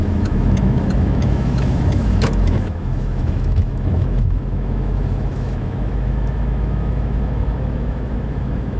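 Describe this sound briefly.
A car driving at low speed, heard from inside the cabin.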